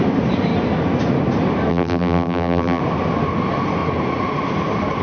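Sendai Subway Tōzai Line linear-motor train running, heard inside the passenger car: a steady running rumble, with a whine coming in about halfway through.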